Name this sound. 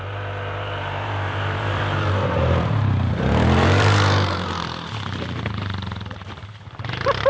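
ATV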